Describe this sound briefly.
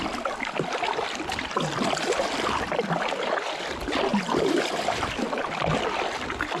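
Kayak being paddled: the paddle blades dip and splash, with water dripping and swishing in an irregular run of small splashes.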